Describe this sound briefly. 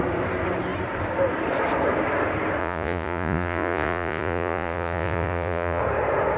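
Jet noise of a Northrop B-2 Spirit stealth bomber's four turbofan engines as it flies past, fading steadily as it moves away.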